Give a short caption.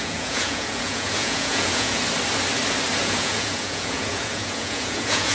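Cyclone-force wind and driving rain: a continuous rush of noise that swells and falls in gusts.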